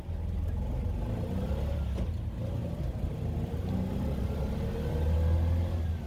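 Auto-rickshaw engine running as the three-wheeler drives along, with heavy low road rumble. The engine note climbs twice as it picks up speed, a little after one and a half seconds in and again toward the end, where it is loudest.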